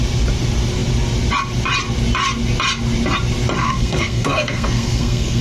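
Utensil scraping and clinking against a ceramic dish about eight times in quick succession over some three seconds as barbecue sauce is spooned over the ribs, over a steady background hiss.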